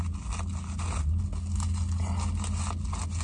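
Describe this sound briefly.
Kershaw Fraction pocketknife cutting through plastic cling wrap over a cake.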